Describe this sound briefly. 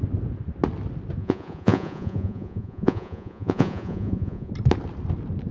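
Aerial firework shells bursting in a display.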